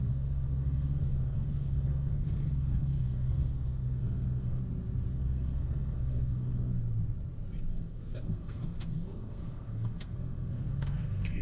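Ford Ranger Raptor's 2.0 L bi-turbo diesel running with a steady low rumble that drops off about seven seconds in, with a few sharp clicks near the end.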